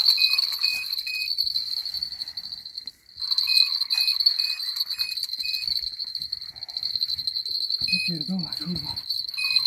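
Night insects chirring steadily at a high pitch, with short evenly spaced chirps over it. The chirring drops out for a moment about three seconds in. A brief low voice-like sound comes about eight seconds in.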